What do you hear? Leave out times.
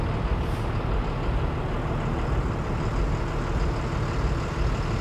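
Diesel engine of a box truck idling close by, a steady low hum.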